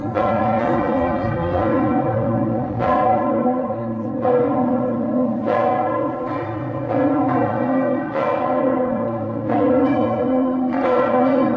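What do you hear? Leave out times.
Several church bells of different pitches swinging and ringing together in a full peal.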